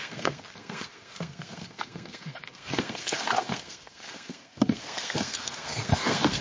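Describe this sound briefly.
Rustling, bumping and clinking as a person climbs and shuffles into a car's trunk while holding a phone, with handling noise on the microphone and a few low thumps against the trunk.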